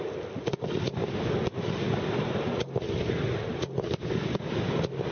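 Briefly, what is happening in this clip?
Aerial fireworks shells bursting in a rapid, continuous barrage.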